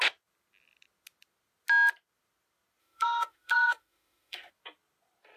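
Three short DTMF tone beeps sent from a Baofeng handheld radio: the digits D, 0 and # at about one and a half, three and three and a half seconds in. Together they are the SvxLink macro command that disconnects the EchoLink module. A short burst of noise comes just after the start, and a steady hiss begins near the end.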